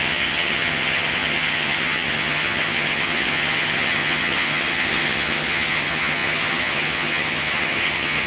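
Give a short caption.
Mountain stream pouring in whitewater cascades through a narrow rock gorge: a loud, steady rush of water that never lets up.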